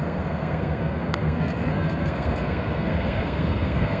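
Distant freight train hauled by an EH200 electric locomotive, a steady low rumble that grows slightly louder as it approaches, with one brief sharp high sound about a second in.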